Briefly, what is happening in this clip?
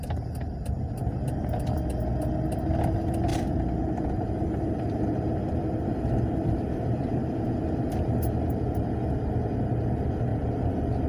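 Car cabin noise on the move.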